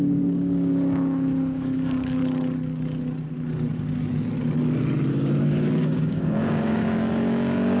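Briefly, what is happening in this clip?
Race car's V8 engine running at speed on a test lap.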